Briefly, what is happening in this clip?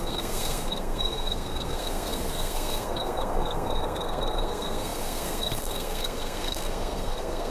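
Desert ambience: an insect chirping steadily in a fast, even pulse at a high pitch over a soft, steady hiss.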